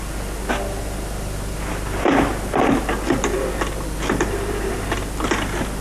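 Desk telephone being picked up and a number dialled: a clatter as the handset comes off the cradle, then a run of irregular clicks and knocks from the dial and handset.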